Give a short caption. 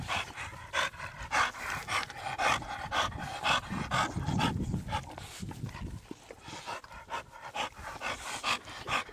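American bully dog panting close to the microphone in quick, even breaths. A few low rumbles come through.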